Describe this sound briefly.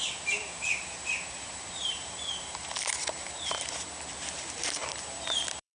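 Small birds chirping: a run of short, quick notes over steady outdoor background noise.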